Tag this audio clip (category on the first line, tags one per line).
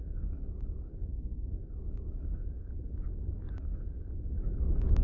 Sound effects > Other mechanisms, engines, machines
explosion
nuke
weapon
space-cannon
shockwave
mass-destruction
orbital-strike